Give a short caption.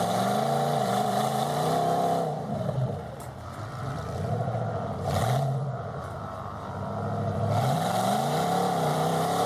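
A mud truck's engine revving hard again and again.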